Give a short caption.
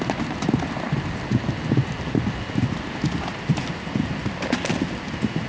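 Horse hooves clopping on the ground, an irregular run of hoofbeats.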